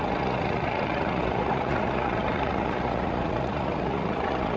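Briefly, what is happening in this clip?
Helicopter coming in to land out of sight: steady rotor and engine noise, slowly growing fainter as it descends.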